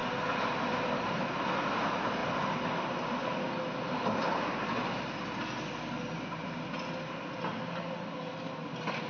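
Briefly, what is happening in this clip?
SANY hydraulic excavator's diesel engine running under load as its bucket digs through blasted quarry rock.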